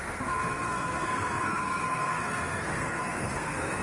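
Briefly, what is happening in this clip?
Electric angle grinder with a small cut-off disc cutting an oblong slot into a metal flat bar: the motor runs continuously and the disc grinds through the metal.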